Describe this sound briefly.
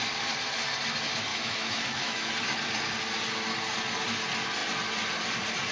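RB5X robot's drive motors and gear train running steadily as it rolls forward, a continuous mechanical whirring and grinding.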